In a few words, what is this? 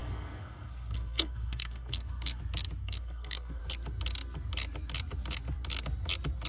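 ratchet spanner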